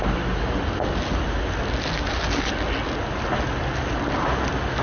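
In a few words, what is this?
footsteps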